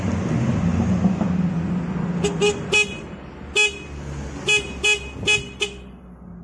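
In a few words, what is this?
motorcycle horn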